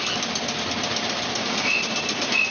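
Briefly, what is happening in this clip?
Instant-noodle production line running.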